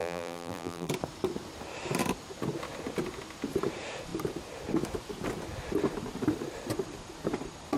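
Footsteps on an old wooden boardwalk: feet thudding on the planks about twice a second, with small knocks and clicks from the loose boards.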